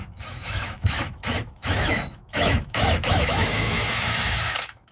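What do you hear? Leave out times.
DeWalt cordless drill-driver run in many short trigger bursts.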